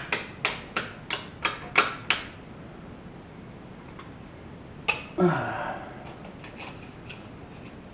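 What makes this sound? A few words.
scraper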